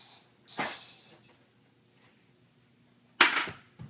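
Hard plastic toy pieces knocking together: a sharp clack a little under half a second in and a louder one near the end, with plastic scraping just before the first.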